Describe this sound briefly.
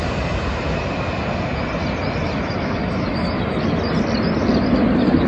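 Jet engine rumble from a four-engine KC-135 tanker landing, steady.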